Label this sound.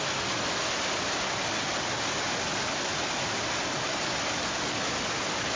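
stream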